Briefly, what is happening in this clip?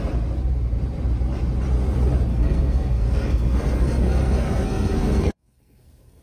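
Bus engine and road rumble heard from inside the cabin.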